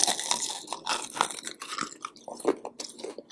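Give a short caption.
Close-miked chewing and biting of fried chicken wings: a steady run of bites and chews.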